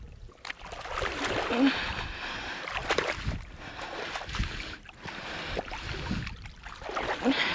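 Wading through a shallow creek: irregular splashing and sloshing of water around the legs as a person steps about in it.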